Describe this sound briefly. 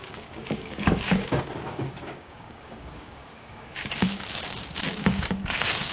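Plastic packaging crinkling and tearing as a parcel in a black plastic mailer is cut open and unwrapped, with irregular knocks and thuds from a cardboard box being handled.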